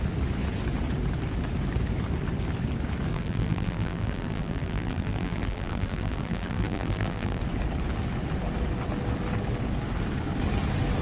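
Steady rain falling on a city street over a constant low rumble of traffic. A faint steady hum joins about eight and a half seconds in.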